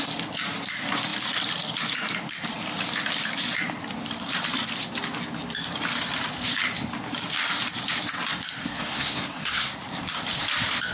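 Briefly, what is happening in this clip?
Aluminium walker with front wheels and tennis-ball glides, and metal-upright leg braces, clattering and scuffing on concrete with each step: a steady run of irregular clicks and scrapes.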